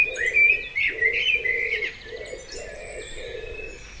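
Dawn chorus field recording used as a background track: birds singing, with one bird repeating short chirping notes about twice a second.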